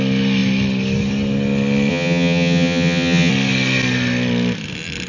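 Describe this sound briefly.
Piaggio Zip 4T scooter's small four-stroke engine held at high, steady revs while the rear wheel spins on the grass in a stationary burnout.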